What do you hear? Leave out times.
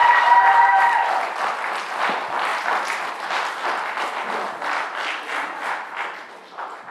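Congregation applauding.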